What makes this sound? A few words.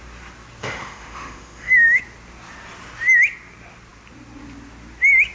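whistling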